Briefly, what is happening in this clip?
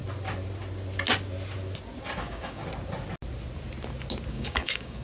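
Handling noise from unpacking.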